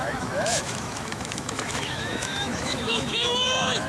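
Voices of spectators and players calling across an open field, with one louder, longer call near the end.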